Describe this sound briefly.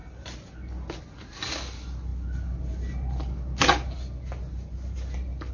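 Long-handled flat-bladed lawn edger being pushed into turf and soil along a grass edge.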